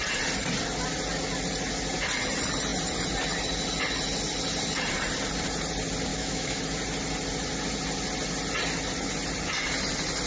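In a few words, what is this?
steam locomotive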